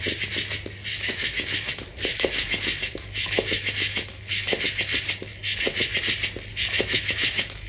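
FlippetyFish electric flopping-fish toy's motor buzzing with a rapid clicking as its tail flaps, in about seven bursts of roughly a second each, stopping about seven and a half seconds in.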